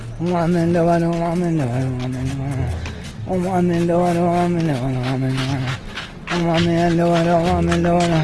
Leh - Ladak - Inde
Leh - Ladak - Inde
Procession sur les hauteurs de la ville
Je suis pendant quelques minutes un moine retardataire pressant le pas pour rejoindre la procession
Fostex FR2 + AudioTechnica AT825
Leh District, Ladakh, India